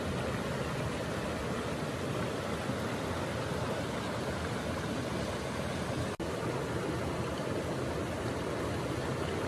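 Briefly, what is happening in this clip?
Shallow river running fast over rock ledges and small rapids: a steady, even rush of water.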